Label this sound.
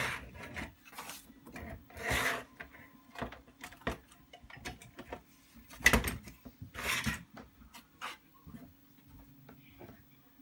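wood handling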